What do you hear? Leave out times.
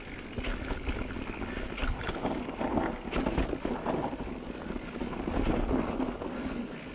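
Mountain bike descending a rough, rocky trail: tyres grinding over dirt and rock, with the chain and frame rattling and knocking through the bumps.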